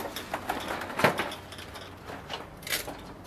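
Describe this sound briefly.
Irregular knocks and clanks, with rustling, of people clambering on a metal security grate and handing a bag up over it.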